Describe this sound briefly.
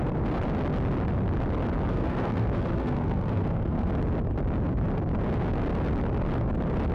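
Steady wind noise buffeting the camera's microphone, a dense low rumble that does not change.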